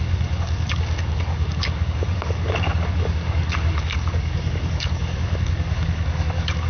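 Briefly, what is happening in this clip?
A person chewing and biting crisp roasted fish, with irregular sharp crunching clicks over a steady low hum.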